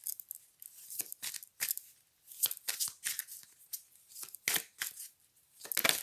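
Dixit cards being shuffled by hand: a run of irregular papery swishes and flicks, loudest and densest near the end.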